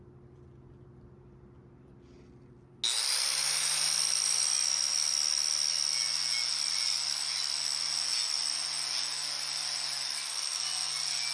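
An electric buffing wheel's motor hums steadily. About two and a half seconds in, an angle grinder with an abrasive disc starts suddenly and loud, with a high steady whine, scouring rust off a cast-iron water heater body.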